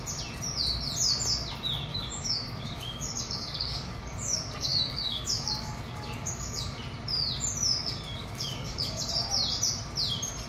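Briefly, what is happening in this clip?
Many small cage birds chirping together in an aviary: a constant overlapping stream of short, high, downward-sweeping chirps, over a low steady hum.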